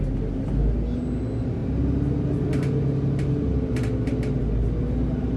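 Inside a city bus while it drives: a steady engine drone that slowly shifts in pitch, over road rumble, with a few light clicks or rattles in the middle.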